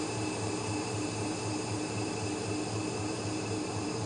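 EMD 645E3B turbocharged diesel engine of an 81 class locomotive idling, heard inside the cab: a steady low pulsing rumble with a constant whine over it.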